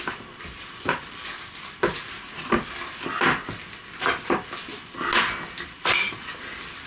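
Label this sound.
mixing bowl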